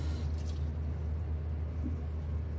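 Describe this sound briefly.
Running water pouring onto wet red spinach leaves in a metal basin, as the leaves are rinsed, over a steady low hum.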